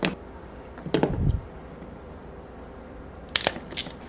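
Handling noise from working with wires and hand tools on a wooden workbench: a sharp click just after the start, a short cluster of knocks with a dull thump about a second in, and two sharp clicks near the end as a crimping tool is taken up.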